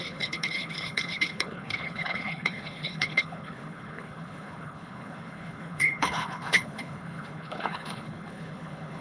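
Glass stirring rod clinking quickly against the inside of a glass beaker as gold-bearing acid solution is stirred after sulfamic acid is dosed in to denox it. The clinks stop about three and a half seconds in. Two louder, ringing clinks of glass on glass follow about six and seven seconds in.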